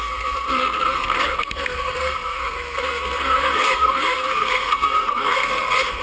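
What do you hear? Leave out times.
Dirt bike engine revving up and down again and again as it is ridden hard over rough, muddy ground, with a low wind rumble.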